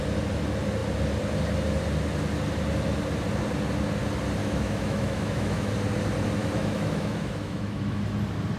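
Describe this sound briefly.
City road traffic.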